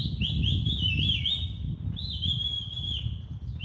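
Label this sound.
goldfinch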